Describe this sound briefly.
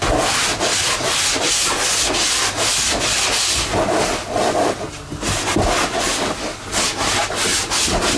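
A cloth and a sponge wiped back and forth over the PVC tubes and floor of an Intex Seahawk inflatable boat: a steady run of rubbing strokes.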